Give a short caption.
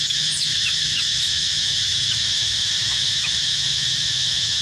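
Steady, loud chorus of insects, an even high-pitched drone made of several layered tones.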